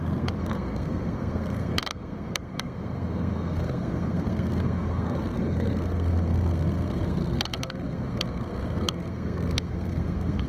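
Outdoor background: a steady low hum over a general noise haze, with a few sharp clicks about one and a half seconds in and again around seven and a half to nine and a half seconds in.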